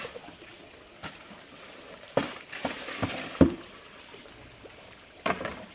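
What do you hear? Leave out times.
A few scattered knocks and clunks.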